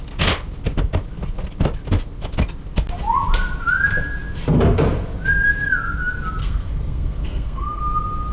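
A power drill drives a screw for about half a second at the start, then a man whistles a few notes of a tune while tools and a level click and knock on the cabinet, with one heavier thump about four and a half seconds in.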